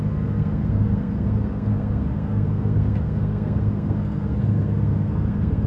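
A steady low mechanical hum, like an idling engine or generator, holding the same pitch throughout, over faint outdoor background noise.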